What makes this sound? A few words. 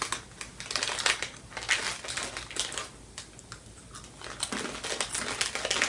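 snack bag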